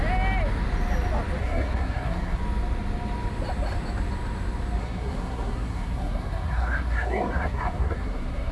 龜山區公西里, Taoyuan City - Outside the hospital
Outside the hospital
Sony PCM D50+ Soundman OKM II
Taoyuan City, Taiwan